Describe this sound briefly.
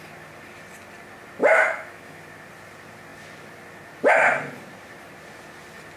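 A dog barking.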